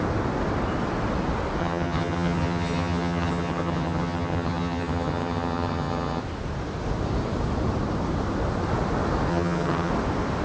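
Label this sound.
surf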